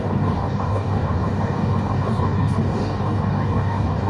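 Running noise of a passenger train heard from inside the carriage while moving: a steady low rumble of wheels on the rails.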